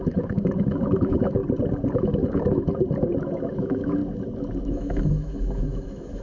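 A scuba diver's exhaled regulator bubbles gurgling and crackling underwater, loud and continuous, easing off briefly a couple of times between breaths.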